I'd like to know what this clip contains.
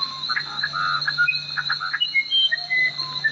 Tropical Bird Sounds 03
Taken during a field trip at the Natural History Museum in Barcelona, Spain (2019). A collection of sounds of different bird species, a few of them already extinct.
rainforest, birds, jungle, tropical, bird, nature, exotic